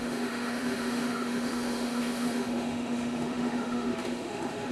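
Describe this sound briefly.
Bandsaw running: a steady hum over a bright hiss, holding level throughout.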